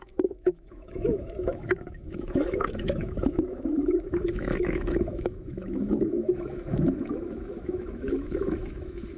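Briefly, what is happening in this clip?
Muffled underwater water noise picked up by a submerged camera: a steady gurgling rush with many small knocks.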